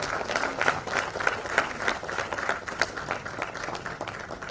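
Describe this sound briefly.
Audience applauding: many hands clapping, swelling quickly.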